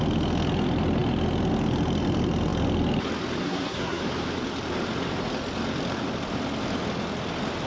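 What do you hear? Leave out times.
1940 Allis-Chalmers WC tractor's four-cylinder engine running steadily under load as it drives a one-row corn picker through standing corn.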